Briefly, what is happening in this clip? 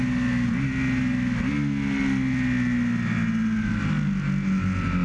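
Aprilia RSV Mille's V-twin engine heard from onboard at full throttle, its pitch climbing and dropping sharply at each upshift through the gears.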